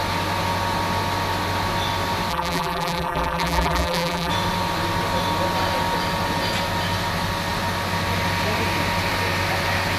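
A steady mechanical hum with a constant whine, over water running from a tap and splashing onto a tiled floor.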